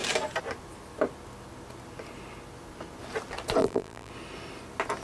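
A few small, quiet clicks and taps from wire cutters being handled and snipping a thin wire, coming singly about a second in, then in two short clusters later on.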